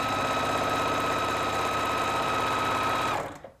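Juki TL-2010Q straight-stitch sewing machine running steadily as it stitches a seam joining fabric strips, then stopping about three and a half seconds in.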